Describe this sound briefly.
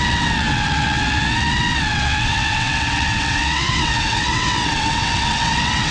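Small FPV drone's motors and propellers whining, a steady high-pitched tone that wavers slightly with throttle.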